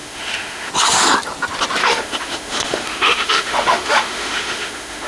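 Siberian husky panting close to the microphone, a run of quick breaths, the loudest a sharp burst of noise about a second in.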